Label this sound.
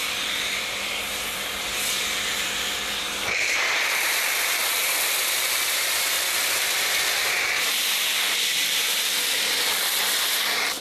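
pressure washer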